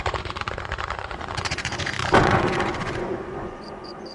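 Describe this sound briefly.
Fireworks: rapid crackling volleys as rows of comets and mines fire in quick succession.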